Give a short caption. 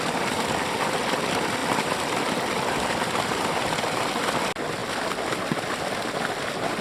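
Water gushing steadily from an irrigation pipe outlet into a flooded rice paddy, with splashing as things are rinsed in the stream.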